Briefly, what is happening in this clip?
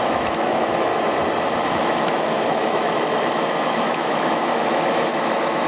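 Steady motor hum and whine of a radio-controlled model fire truck's pump running while its roof monitor sprays foam.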